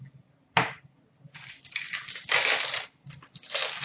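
Trading cards being handled: two sharp taps as a stack of cards is set down on a glass counter, then a longer stretch of crinkling and tearing as a foil hockey card pack is torn open.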